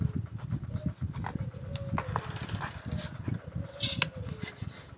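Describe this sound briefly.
Small bench drill press running in several spells with short bursts between, its motor whine sagging in pitch each time the bit is pressed into the wood.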